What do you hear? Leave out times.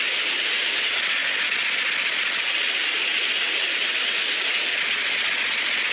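Suppressed belt-fed light machine gun firing one long continuous burst, its rapid shots running together into a single steady, even sound. The fire is sustained long enough to heat the suppressor until it glows.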